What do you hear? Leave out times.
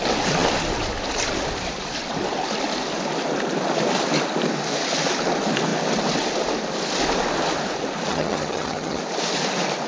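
Fast river current rushing over a shallow stony bed.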